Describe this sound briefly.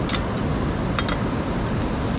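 Steady rushing roar of a nearby mountain river.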